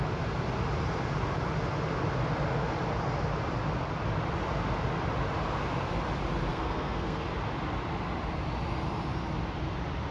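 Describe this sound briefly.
Embraer regional jet's two GE CF34 turbofans running at taxi power.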